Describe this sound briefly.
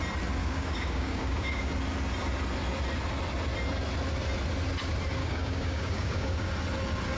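Amtrak GE P42DC diesel locomotives, V16 engines, idling with the train standing at the platform: a steady, loud low rumble. A string of short high beeps repeats over it through the first two-thirds.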